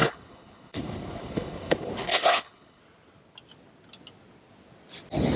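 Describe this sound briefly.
Handling of a stainless steel folding stove and its parts: scattered metal clicks and scrapes.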